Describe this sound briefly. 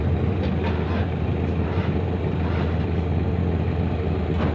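A steady low engine drone, like a vehicle idling close by, runs underneath.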